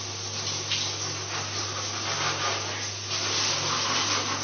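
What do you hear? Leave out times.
Handheld shower sprayer running steadily, water hissing and splashing onto the tiled bathroom floor, over a steady low hum.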